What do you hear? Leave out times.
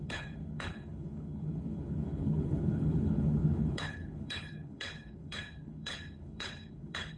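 Hand hammer striking red-hot coil-spring steel on an anvil, forging a knife blade.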